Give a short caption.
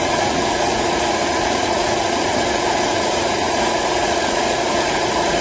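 Air compressor for a paint spray gun running steadily, a constant hum.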